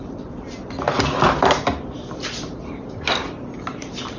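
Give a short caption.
Small clicks and scrapes of a liquid lipstick tube and its applicator wand being handled.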